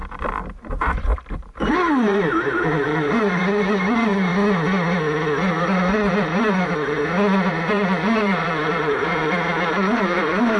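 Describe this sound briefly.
The RC boat's small electric motor is run out of the water. It buzzes with an unsteady, wavering pitch and a faint high whine over it, stops, and starts again after some clicks and knocks of handling. The boat has taken on water, which the owner thinks got inside the control unit.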